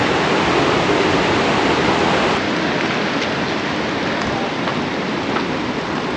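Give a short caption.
Steady rushing of water, with a vehicle approaching and passing.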